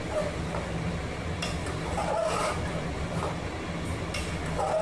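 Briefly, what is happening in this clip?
Metal spatula stirring and scraping browned liver pieces in an aluminium pressure cooker.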